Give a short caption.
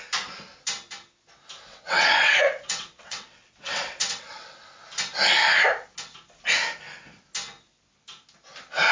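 A man's hard, noisy breaths during bodyweight chin-ups.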